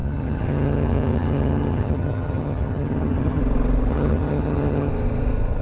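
BMW G310GS motorcycle's single-cylinder engine running as the bike rides off slowly; the sound builds during the first second and then holds as a steady low rumble.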